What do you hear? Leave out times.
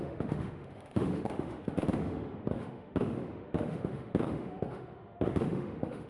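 Aerial fireworks bursting overhead in quick succession.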